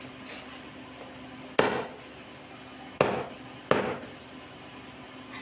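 A steel cleaver chopping cooked pork on a plastic cutting board: three sharp chops, the last two close together.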